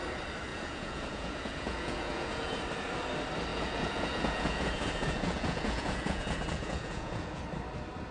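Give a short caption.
Amtrak passenger train cars rolling past.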